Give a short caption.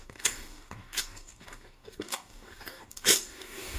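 Close-miked eating of green-skinned orange wedges: wet biting, sucking and chewing of the juicy flesh, with many short sharp clicks throughout.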